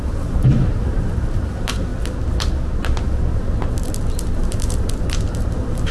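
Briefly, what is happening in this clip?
Fire in a fire pit crackling.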